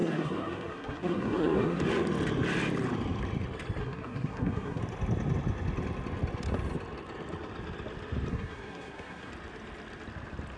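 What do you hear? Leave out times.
Traxxas TRX-4 RC crawler's electric motor and gearbox whining in spurts, the pitch rising and falling with the throttle, over the hiss of running and splashing water as the truck wades a shallow stream.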